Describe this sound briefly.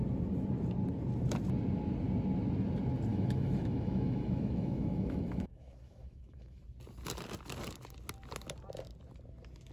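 A vehicle engine running with a low, even rumble.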